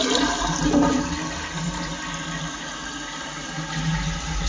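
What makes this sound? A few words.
toilet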